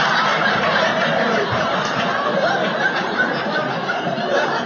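A theatre audience laughing together, many voices at once, loud at first and slowly dying down.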